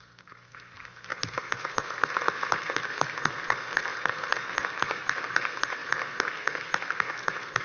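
Applause from a sparse crowd in a large arena, starting about a second in. One pair of hands close to the microphone claps steadily at about four claps a second over the fainter clapping of the rest.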